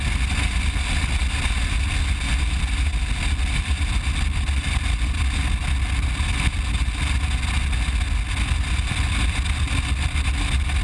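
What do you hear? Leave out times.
Steady rush of riding wind on the microphone of a motorcycle cruising at a constant road speed, a deep rumble with the engine and road noise mixed under it and no change in pace.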